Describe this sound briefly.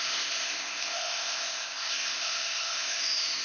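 Carving chainsaw running hard as it cuts into a wooden log, its pitch shifting with the load.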